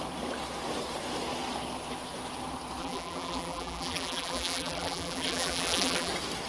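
Water rushing and splashing along the hull of a moving boat, over a steady low hum. The splashing grows louder about five and a half seconds in, as the wash slaps around a hanging tyre fender.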